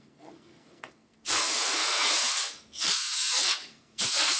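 Compressed-air blow gun blowing dirt off the top of a fuel tank around the fuel pump, so that none falls in when it is opened. Faint clicks, then from about one and a half seconds in, three loud hissing blasts with short gaps between them, the last still going at the end.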